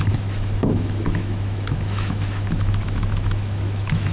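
Computer keyboard keystrokes, a scattering of irregular key clicks with a louder one about a second in, over a steady low hum.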